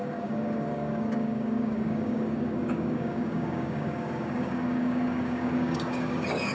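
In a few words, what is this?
train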